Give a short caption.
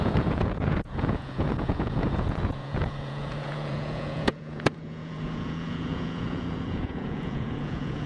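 Triumph Tiger 660 motorcycle's three-cylinder engine running low and steady.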